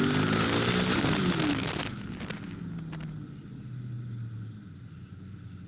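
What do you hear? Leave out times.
1968 Corvette's V8 engine accelerating hard.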